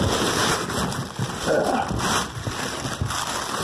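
Cellophane gift wrap on an Easter basket crinkling and crackling as it is handled and pulled at, in irregular bursts.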